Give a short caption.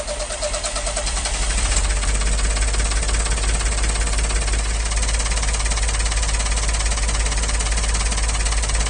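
David Brown 780 tractor's three-cylinder diesel engine starting from cold.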